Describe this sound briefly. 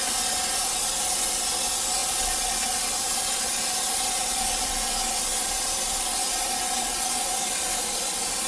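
Aerosol spray can held down in a long, unbroken hiss with a faint steady whistle in it, spraying sealant into an opened ceiling cavity.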